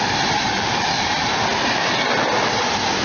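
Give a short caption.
Electric passenger trains passing close by at speed: a locomotive-hauled Intercity train's coaches rush past with a steady tone above the wheel and wind noise.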